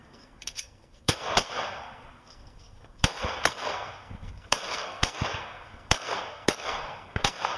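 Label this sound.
pistol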